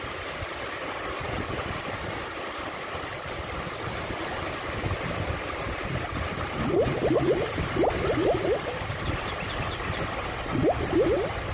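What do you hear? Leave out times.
Small waves washing and lapping over a shallow sandy beach, a steady rush of water with a low, uneven rumble underneath.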